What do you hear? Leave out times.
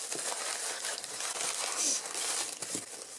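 Crumpled newspaper packing and plastic wrapping rustling and crinkling as hands rummage through a cardboard box.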